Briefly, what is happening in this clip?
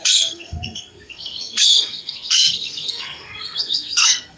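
Pet lovebirds chirping in short, sharp calls.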